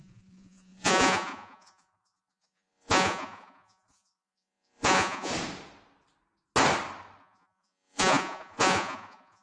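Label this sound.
pistol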